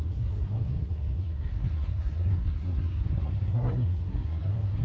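Wind buffeting the microphone of a camera riding on a moving bicycle: a steady low rumble.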